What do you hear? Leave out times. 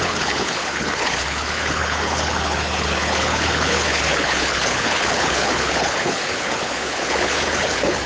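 A vehicle wading through a flooded road.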